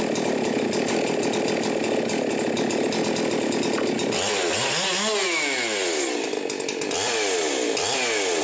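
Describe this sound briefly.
Husqvarna 372 XP two-stroke chainsaw running loud and continuously, its pitch wandering slowly.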